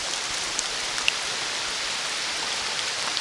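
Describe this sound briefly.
Steady rain falling, an even hiss with a few sharp drop ticks.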